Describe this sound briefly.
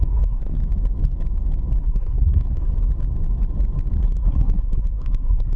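Car driving on an unpaved dirt road, heard from inside the cabin: a steady low rumble of engine and tyres on the rough surface, with frequent light ticks and rattles and a faint steady tone.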